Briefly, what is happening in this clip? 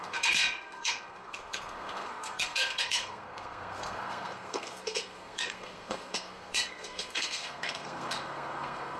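Scattered sharp metallic clinks and knocks from bolts and tools being handled against a rocking chair's metal frame during assembly.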